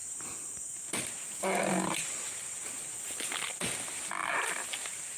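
A dodos palm-harvesting chisel jabbed into the fibrous frond bases of an oil palm. Three sharp chopping strikes come a little under three seconds apart, the last two the loudest.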